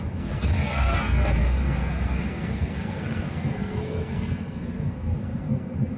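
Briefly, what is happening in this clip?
Inside a moving car's cabin: steady low engine and road rumble.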